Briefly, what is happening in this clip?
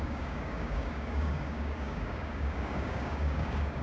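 Moscow metro train running between stations, heard from inside the carriage: a loud, steady rumble with a strong low hum under wheel and tunnel noise.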